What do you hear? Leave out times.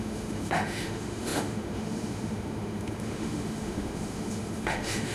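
A long slicing knife cutting thin slices from cooked corned beef on a wooden cutting board.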